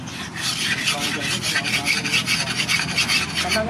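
Steel axe blade being rubbed back and forth on a flat sharpening stone: a quick, even run of rasping strokes, several a second, that starts about half a second in and stops just before the end.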